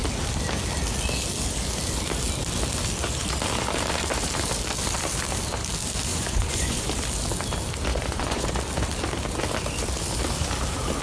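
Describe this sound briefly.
Wood campfire crackling with scattered small pops under a faint, steady sizzle from burgers cooking on the hot ashes.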